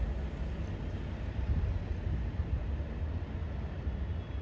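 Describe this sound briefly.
Street traffic dominated by London buses.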